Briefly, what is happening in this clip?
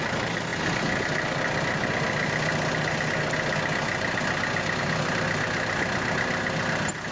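Compact tractor engine running steadily under load as its front loader lifts a fallen log.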